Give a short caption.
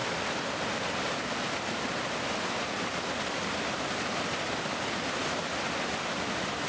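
Small waterfalls cascading over limestone boulders into a stream.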